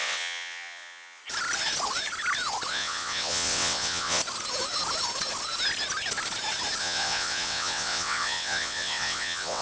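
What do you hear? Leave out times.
CNC router spindle running and cutting letters out of MDF, a steady high whine over the cutting noise.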